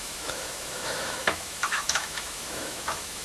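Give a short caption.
A handful of faint, scattered clicks and light handling noises from oscilloscope probe leads and their connectors being picked up and moved about.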